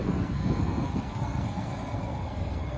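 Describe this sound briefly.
Fire engine's engine running low as the truck pulls out.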